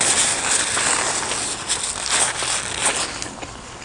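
Paper napkin crinkling and rubbing between the hands, close to a lapel microphone, with scattered small clicks; it dies away about three and a half seconds in.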